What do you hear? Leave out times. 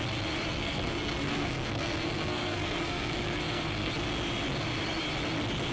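Syma X5SC-1 quadcopter's small electric motors and propellers whirring steadily in flight, picked up by its onboard camera microphone, with a rough low rumble under the whine.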